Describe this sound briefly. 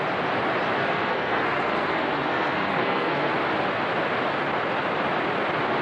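Niagara Falls pouring: a steady, even rush of falling water that never changes in level.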